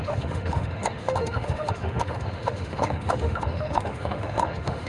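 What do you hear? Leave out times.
Bicycle riding on asphalt: a steady low wind and tyre rumble on the bike-mounted microphone.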